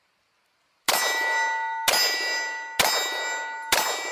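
Four 9mm shots from a Sig P320 X-Five pistol firing 124-grain rounds, evenly spaced about a second apart. Each shot is followed by a metallic ringing that slowly dies away.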